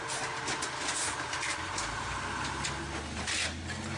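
A vehicle engine running at idle amid street noise, a steady low hum that grows stronger in the second half, with scattered short clicks and knocks.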